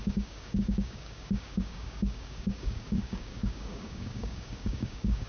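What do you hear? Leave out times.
Soft, dull thumps and knocks at an irregular pace as a cat steps and shifts its weight on a wooden cat tower.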